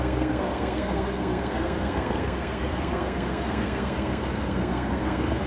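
Helicopter running with its rotor beating in a steady, loud low drone.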